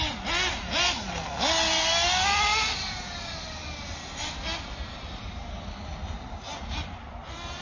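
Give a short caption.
Nitro glow engine of a Serpent RC buggy revving hard as it is driven: rising whines on full throttle and many quick throttle blips, its loudness swelling and fading. It is running on a freshly fitted Reds Racing turbo glow plug.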